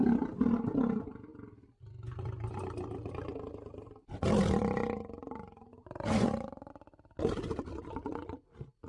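Lion roaring: a run of about six roars, one after another, each one to two seconds long, with brief pauses between them.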